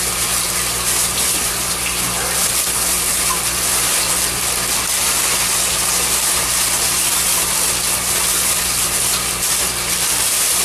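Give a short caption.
A thin plastic bag rustling and crinkling as it is handled and pulled out of a cardboard shipping box.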